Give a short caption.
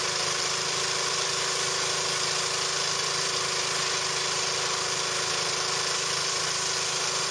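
Pressure washer running steadily, its motor and pump humming under the constant hiss of the water jet spraying onto a tarp.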